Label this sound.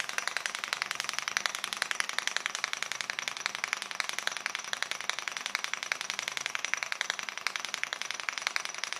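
Stirling engine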